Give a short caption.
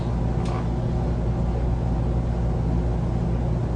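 A steady low hum made of several even tones.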